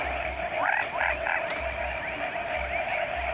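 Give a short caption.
Chorus of frogs calling.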